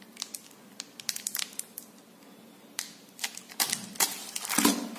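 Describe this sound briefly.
Plastic chocolate-bar wrappers and a small cardboard candy box crinkling and rustling as they are handled, with many sharp crackles.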